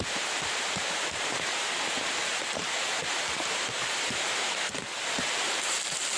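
A steady hiss scattered with small dripping ticks. About five and a half seconds in, a bucket of ice water is dumped over a man's head and splashes down over him and onto the ground with a louder, brighter hiss.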